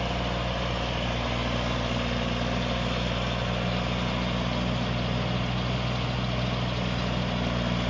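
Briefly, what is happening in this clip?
New Holland 8080 combine harvester's engine running steadily, close by, while the machine works through deep, sticky paddy mud.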